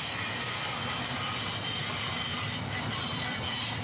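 Double-stack container cars of a Canadian National freight train rolling past at close range: a steady rumble of steel wheels on rail, with thin high-pitched squealing tones riding over it.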